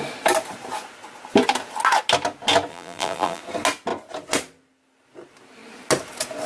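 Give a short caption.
A textured spring-steel print sheet being handled: lifted off the 3D printer's magnetic bed and flexed to pop a PET print free, giving a quick run of sharp clicks, knocks and scrapes. The clicks stop briefly.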